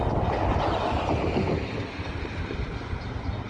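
Low rumble of an approaching freight train, with a short run of sharp clicks about a second in.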